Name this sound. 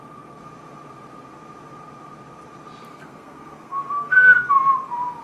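whistling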